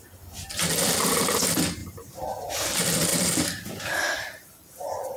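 Industrial sewing machine stitching through a thick crocheted rug in short runs with pauses between. The longest and loudest run lasts about a second, starting about half a second in.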